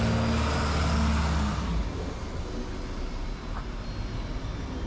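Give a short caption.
City street traffic.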